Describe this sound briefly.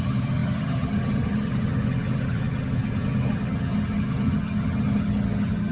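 Yamaha Viper snowmobile's 1049 cc three-cylinder four-stroke engine idling steadily, an even low hum with no revving.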